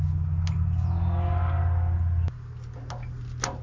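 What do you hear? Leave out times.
Hot engine oil draining from a diesel generator's drain hose into a plastic bucket, with sharp clicks as the hose and its fitting are handled.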